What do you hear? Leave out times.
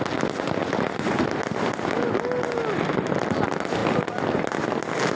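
Many fireworks and firecrackers going off at once across a town: a dense, continuous crackle of overlapping pops and bangs.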